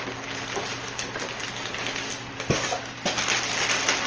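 Clear plastic bag rustling and crinkling softly as it is worked off a foam RC jet wing, with two light knocks in the second half.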